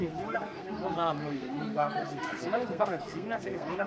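Only speech: a man talking continuously.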